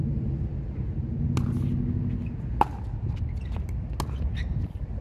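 A plastic pickleball being knocked back over the net: a few sharp knocks of ball on paddle and on the hard court, the loudest about halfway through. A low steady hum runs underneath and stops about halfway through.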